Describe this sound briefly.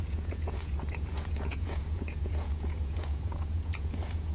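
Close-up chewing of a mouthful of Vector cereal, with many small crisp crunches scattered throughout, over a steady low hum.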